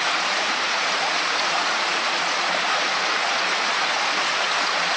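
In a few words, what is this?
stream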